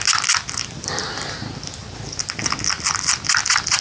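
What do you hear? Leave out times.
Young tabby kitten suckling on a cotton t-shirt.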